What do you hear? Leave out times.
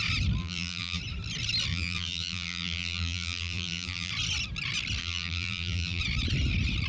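A large flock of terns calling without pause, a dense chorus of many overlapping high chirps and squawks.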